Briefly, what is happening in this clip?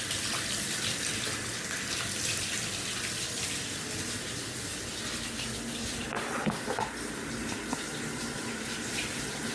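Bathtub faucet running steadily into the tub, an even hiss of water.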